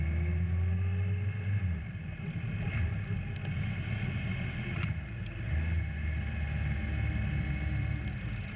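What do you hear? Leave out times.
Motorcycle engines on a group ride, the camera bike's own engine loudest, running under way.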